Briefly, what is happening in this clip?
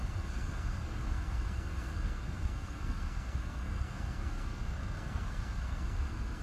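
A sheet of water rushing up a FlowRider FlowBarrel wave machine, heard close to the water: a steady, loud rush with a deep rumble underneath.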